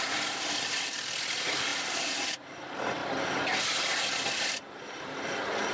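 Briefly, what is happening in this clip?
Turning gouge cutting a spinning wood blank on a lathe, a continuous rough scraping hiss of shavings peeling off. It stops briefly a few times.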